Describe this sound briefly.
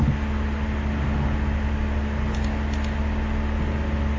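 Steady low hum under scattered light clicks of a computer mouse and keyboard.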